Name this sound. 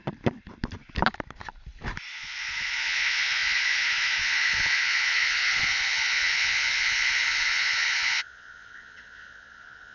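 gas valve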